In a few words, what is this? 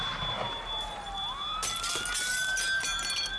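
siren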